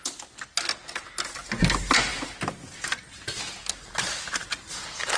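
Small box of a replacement H7 headlight bulb being opened by hand: scattered crackles and clicks of the packaging, with one louder knock about one and a half seconds in.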